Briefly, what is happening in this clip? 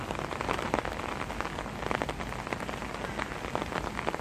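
Steady rain falling on a wet wooden deck, many drops pattering and splashing into shallow puddles.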